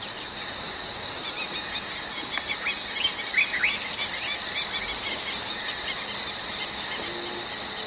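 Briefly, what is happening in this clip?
African bush ambience: a steady high insect drone.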